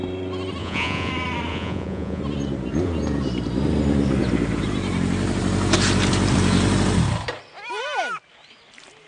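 Motorcycle engine running and drawing near, its pitch rising, then cutting off suddenly about three-quarters of the way through; a sharp clank about five and a half seconds in as a metal bucket is knocked over. Animal bleats sound near the start and again after the engine stops.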